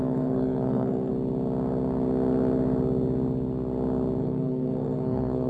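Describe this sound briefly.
Biplane aircraft engines droning steadily at one unchanging pitch.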